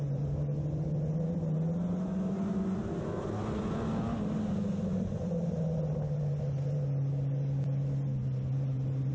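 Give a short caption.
Race car engine heard from inside the car as it laps a short oval.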